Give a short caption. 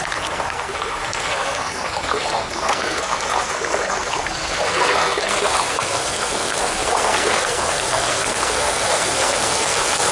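Small waterfall pouring into a rock pool: a steady rushing hiss with scattered splash and drip clicks, growing gradually louder.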